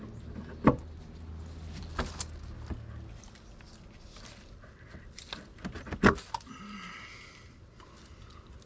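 Sharp metal clinks and knocks of a tool and fittings being worked against wooden siding. Two knocks, about half a second in and past the middle, stand out as the loudest.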